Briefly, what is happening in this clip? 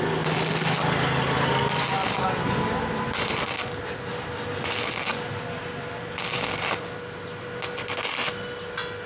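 Stick (arc) welding on thin sheet-metal square tube, done in short stitch bursts.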